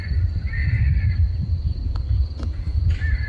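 A bird calling three times, each call about half a second long and steady in pitch, over a low rumble, with two sharp clicks in between.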